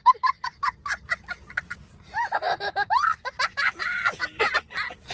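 A young boy laughing hard: a quick run of short, high-pitched ha-ha-ha for about two seconds, then longer laughs that glide up and down.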